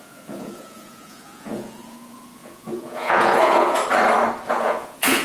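Wooden spoons stirring and knocking against plastic mixing bowls while glue is squeezed in, with a few faint knocks at first, a louder stretch of noisy clatter about three and a half seconds in, and a sharp knock just before the end.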